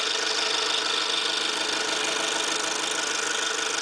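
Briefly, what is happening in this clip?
Scroll saw running with a fine 2/0 blade, cutting steadily through a stack of three layers of 1/8-inch plywood.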